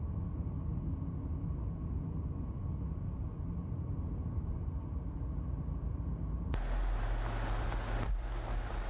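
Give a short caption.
Subaru Crosstrek on the move, with road and tyre noise heard from inside the cabin as a steady low rumble.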